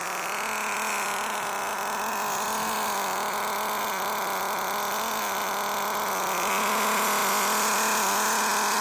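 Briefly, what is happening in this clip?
The small nitro glow engine of an LRP Shark 1/18 RC car running steadily at idle during break-in on its first tank of fuel.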